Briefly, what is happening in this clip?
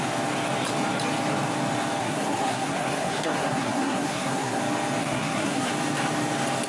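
Steady machine hum with two steady tones, with a few faint clicks of a kitchen knife against a plastic cutting board as it cuts through fish skin.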